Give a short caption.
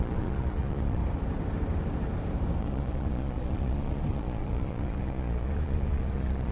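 Scania R tractor unit's diesel engine idling steadily.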